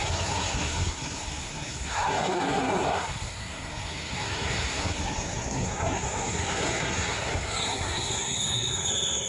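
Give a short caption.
ATR 72 twin turboprop taxiing.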